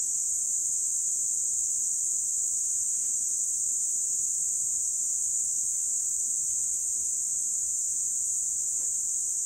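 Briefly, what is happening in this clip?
Steady, high-pitched insect drone in the forest, unchanging throughout.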